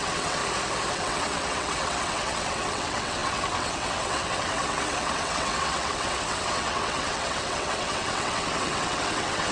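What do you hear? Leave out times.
Truck-mounted band sawmill running steadily: its engine and band saw blade make a loud, even drone as sengon timber is fed through. The tone shifts slightly a few times.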